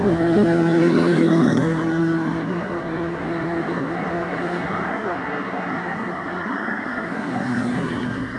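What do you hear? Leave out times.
Road traffic: vehicles passing by on a road.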